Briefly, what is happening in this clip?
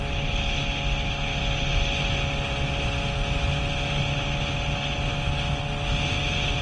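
Motorcycle engine running at a steady cruising speed, its note holding almost level, under a heavy, even rumble of wind noise on the microphone.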